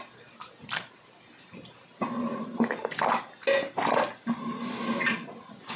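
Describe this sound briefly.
Gulping and swallowing as a 1.5-litre bottle of Cocopalm grape drink.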